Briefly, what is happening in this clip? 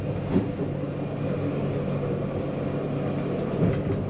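Tram running with a steady electrical hum and light clicks from the wheels and rails.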